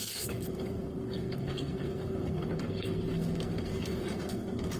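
Close-up mouth sounds of someone chewing a mouthful of cheesesteak fries: a short rush of noise as the bite goes in, then soft wet chewing with faint clicks.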